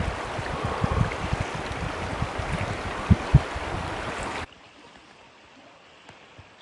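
Steady rush of a stream, with wind gusting on the microphone and two sharp knocks about three seconds in. About four and a half seconds in, the sound drops suddenly to a faint background hush.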